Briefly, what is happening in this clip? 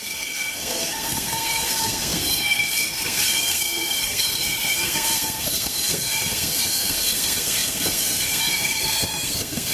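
Wheels of a train of old 'rybák' passenger coaches rolling and squealing on the rails. A steady high squeal sits over the rumble of the running gear, heard from an open coach window.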